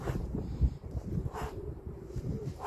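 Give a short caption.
Pigeons cooing steadily.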